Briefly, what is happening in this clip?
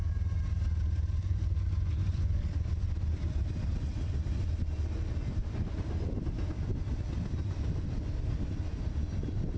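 Double-stack intermodal freight train rolling past.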